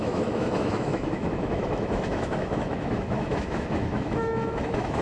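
Passenger train running at speed, heard from a coach window: a steady rush of wind and wheel noise with a faint clatter of the wheels on the rails. About four and a half seconds in, a short horn blast sounds.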